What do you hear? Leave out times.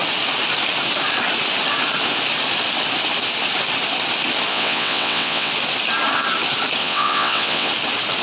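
Steady rain falling on tree leaves: an even hiss.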